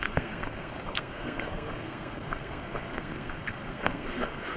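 Close-miked eating sounds: wet clicks and smacks of chewing and the squish of fingers mixing and squeezing sticky rice, over a steady high-pitched whine.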